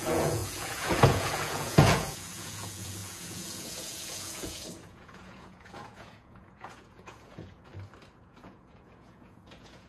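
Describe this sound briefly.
Tap water running into a sink while stainless steel kitchenware is rinsed, with occasional metal clinks of pots and utensils knocking together.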